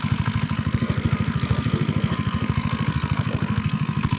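A small engine running steadily, with an even, rapid pulse of about a dozen beats a second.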